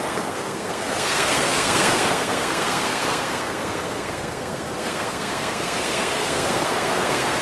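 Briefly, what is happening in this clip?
Ocean waves breaking on a beach.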